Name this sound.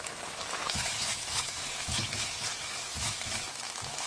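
frying pan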